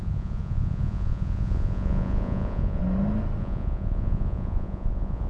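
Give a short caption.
Chevrolet C10 pickup's engine, freshly converted from carburettor to EFI, running on the road, heard from inside the cab.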